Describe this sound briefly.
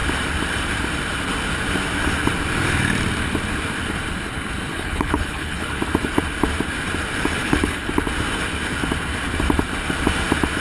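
Steady rush of wind and road noise on the microphone of a camera riding a fast bicycle descent, broken by scattered sharp clicks and knocks as it jolts over the road surface.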